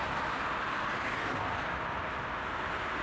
Poteries, Strasbourg, France - Autoroute A351
enregistrement réalisé par l'atelier périscolaire SON de la maille Jacqueline (par Imen et Aliyah)
24 March 2014